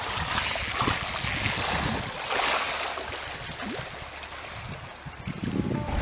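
Sea water splashing and lapping with wind, and wind rumble on the microphone building near the end.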